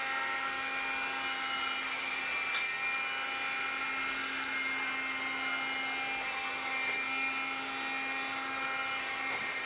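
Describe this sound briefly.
iRobot Scooba floor-washing robot running on a tiled floor: a steady motor whine and hum made of several pitched tones, dipping briefly now and then as it works, with a few faint clicks.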